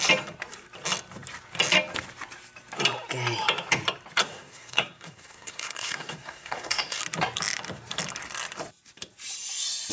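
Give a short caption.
A hand ratchet clicks over and over as the hub bearing mounting bolts are worked loose.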